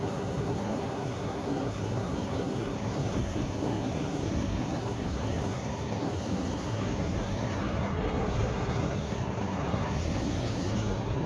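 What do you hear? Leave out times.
Steady rush of wind on the microphone from a Yamaha R15 V3 sport bike riding at highway speed in sixth gear. The faint, steady drone of its single-cylinder engine runs beneath the wind.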